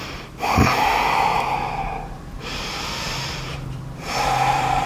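A woman breathing slowly and deeply: two long, audible breaths with a quieter pause between them, taken while holding a yoga squat.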